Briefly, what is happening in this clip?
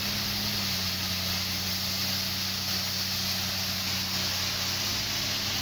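Komatsu PC300 hydraulic excavator's diesel engine running steadily under working load while it digs and swings. The engine note dips and lifts slightly several times as the hydraulics take up load.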